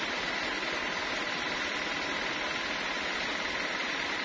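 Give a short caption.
Sawmill band saw running and cutting through a teak log.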